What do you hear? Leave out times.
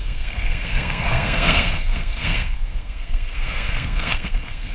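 Shimano Stradic spinning reel being cranked to retrieve a lure, in three spells of winding with short pauses between them, over a low rumble.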